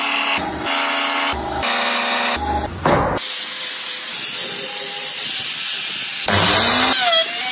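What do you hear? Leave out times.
Woodworking power tools in quick succession.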